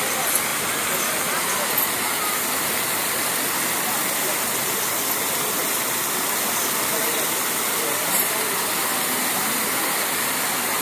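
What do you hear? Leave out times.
Steady rush of water showering down from an overhead pipe onto an elephant's back and splashing into the muddy ground beneath it, with a crowd chattering.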